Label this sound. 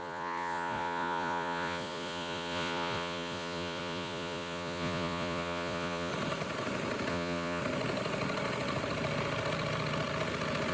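vacuum cleaner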